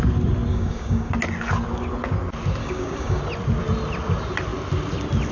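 A few sharp clicks, a wooden spatula knocking against a steel wok as greens are stir-fried, over a low steady hum.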